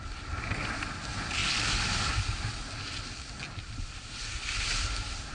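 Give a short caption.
Skis carving and scraping over packed snow.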